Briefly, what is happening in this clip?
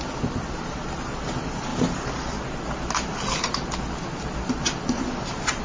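Plastic camera body and its small remote control unit being handled and fitted into the grip: a handful of light clicks and taps.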